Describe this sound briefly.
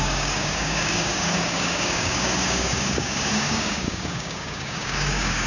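Road traffic: cars driving past with engine and tyre noise.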